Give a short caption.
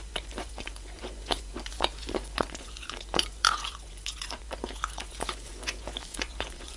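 Close-miked crunching and chewing of edible chalk and clay-chalk pieces, a dense run of crackles with a few sharper crunches as bites are taken.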